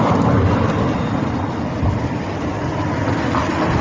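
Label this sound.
vehicle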